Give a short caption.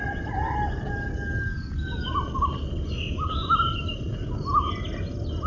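Birds singing.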